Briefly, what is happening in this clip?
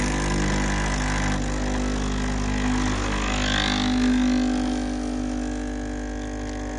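Breville Infuser's vibratory pump running with a steady buzzing hum as it forces water through the coffee puck during a programmed single-shot extraction.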